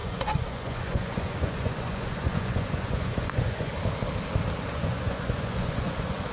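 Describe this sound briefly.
Ground pork with green onion and garlic sizzling steadily in a cast-iron skillet, with a metal utensil clicking against the pan as it is stirred.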